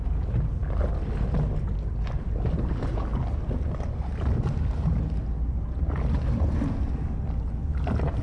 Molo longo, Rijeka, sea
sea splashing between pontoons and mole.
27 December 2009